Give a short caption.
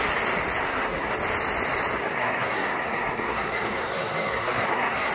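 Gas torch flame running.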